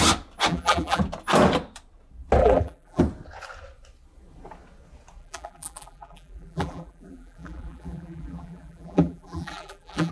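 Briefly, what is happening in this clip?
A steel ball-bearing drawer slide clicking and knocking against a cabinet side as it is positioned, in a scattered run of sharp clicks and thunks.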